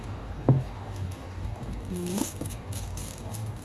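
A child tasting candy: a short rising hummed 'mm?' about two seconds in, over faint crackly clicks of chewing. A single brief thump comes under a second in.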